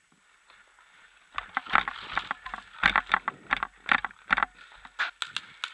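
Footsteps crunching over rubble and scattered wood debris, with gear knocking against the camera, starting about one and a half seconds in; near the end a quick series of sharp clicks.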